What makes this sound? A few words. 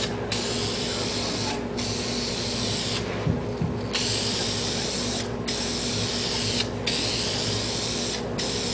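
spray can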